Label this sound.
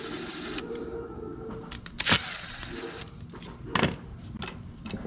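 electric screwdriver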